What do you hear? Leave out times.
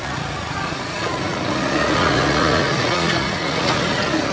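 Bajaj Boxer 100 motorcycle engine running steadily under way.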